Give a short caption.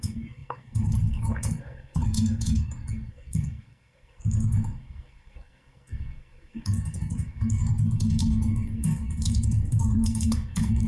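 Typing on a computer keyboard.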